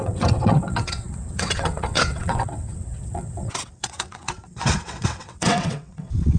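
Scattered clicks and metal clanks of parts being handled and fitted as a FIREDISC propane disc cooker is set up. A steady high insect trill carries on behind them.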